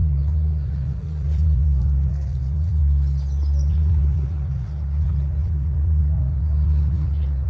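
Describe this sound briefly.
A steady low hum that swells and fades slightly.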